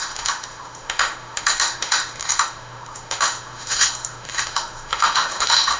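Thin clear plastic protective film crinkling and crackling as it is peeled off a new laptop's screen bezel and handled, in irregular sharp crackles that come thickest near the end.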